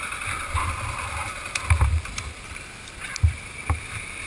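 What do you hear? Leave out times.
Motorcycle riding on a gravel road: steady engine and wind noise that slowly dies away as the bike slows to a stop.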